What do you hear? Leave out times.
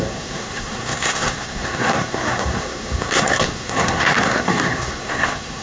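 Kitchen handling sounds of a freshly baked sweet roll being cut and handled: scattered rustles, knife and dish knocks.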